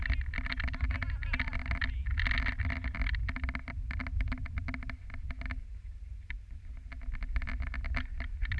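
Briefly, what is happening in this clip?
Dog sled running along a packed snow trail: a steady rumble with a dense, rapid rattle of the runners and sled frame over the snow, and wind buffeting the microphone.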